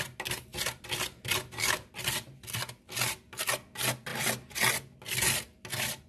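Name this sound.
ice scraping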